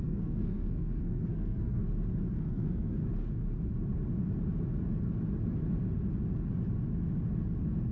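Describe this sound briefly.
Airbus A330-300 taking off, heard from inside the cabin: the engines at takeoff power with a steady, deep, loud rumble that carries on unchanged through the takeoff roll and liftoff.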